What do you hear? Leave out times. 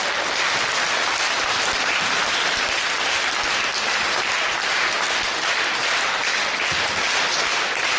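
Audience applauding.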